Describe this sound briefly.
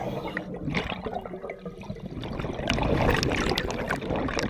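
Scuba diver breathing through a regulator, heard underwater: a hiss of air on each inhale.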